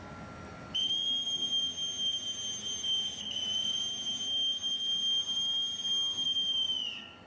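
A boatswain's call (bosun's pipe) piped into the ship's broadcast handset: one long, steady high note held for about six seconds, with a brief break about midway, dropping away in pitch at the end.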